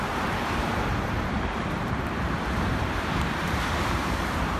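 Steady wind noise on the microphone mixed with the rush of road traffic passing nearby.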